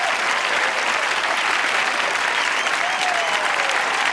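Audience applauding steadily, with a few shouted whoops of cheering in the clapping.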